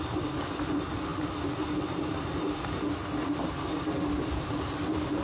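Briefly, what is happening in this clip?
Pot of soup at a rolling boil: steady bubbling.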